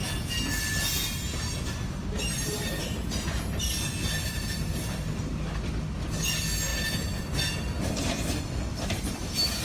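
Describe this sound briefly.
Steel wheels of a slow freight train of covered hopper cars squealing on the rails again and again, several high pitches at once, over the steady low rumble of the rolling cars.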